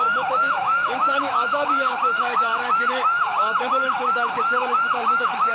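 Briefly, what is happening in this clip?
Ambulance sirens.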